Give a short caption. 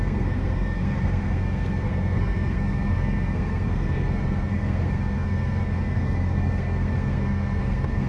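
Cessna 172's piston engine and propeller heard from inside the cabin as a loud, steady drone.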